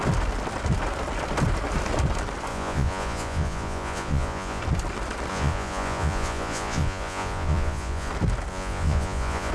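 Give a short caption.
Heavy thunderstorm rain pelting down, with drops striking close to the microphone as many irregular low thuds over a steady low rumble.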